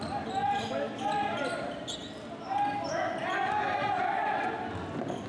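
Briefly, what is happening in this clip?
A basketball bouncing on a hardwood court during play, amid players' shouts, echoing in a large gym.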